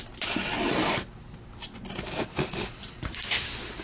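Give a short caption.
Corrugated cardboard shipping case being handled on a table: a series of short scrapes and rustles with a few sharp knocks as it is turned and slid.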